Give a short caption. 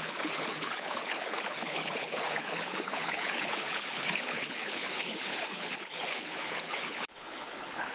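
River water rushing through rapids and pouring between rocks, a steady, unbroken noise of white water.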